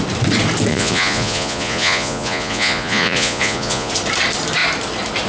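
Puppies at play, giving short high yips and whimpers several times, with their claws clicking on a hard floor.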